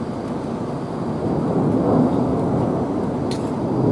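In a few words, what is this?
thunder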